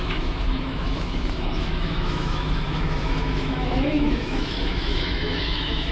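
Steady low rumble of background noise with no distinct events.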